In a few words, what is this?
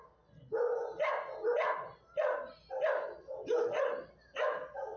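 dog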